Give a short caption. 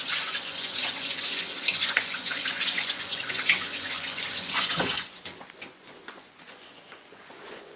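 Soapy hands rubbing and scrubbing together over a stainless steel kitchen sink, with small wet squelches and splashes.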